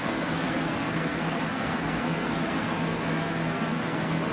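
Fans of water-damage drying equipment running with a steady whir and a low hum.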